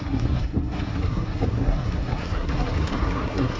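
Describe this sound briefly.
Wind buffeting a handlebar-mounted camera's microphone, with the rattle and rumble of a mountain bike riding fast down a snowy trail, a loud steady low roar.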